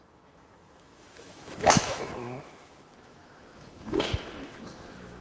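A TaylorMade M2 hybrid golf club swung and striking a ball off a hitting mat, a sharp strike about one and a half seconds in. A second, similar sharp sound follows about two seconds later.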